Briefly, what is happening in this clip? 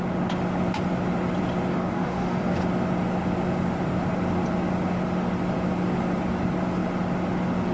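Steady low machine hum that holds one pitch and does not change.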